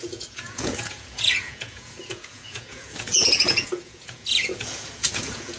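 A flock of caged budgerigars chirping and chattering, with a few sharp, falling chirps over a low, busy warble. The loudest chirp comes about three and a half seconds in.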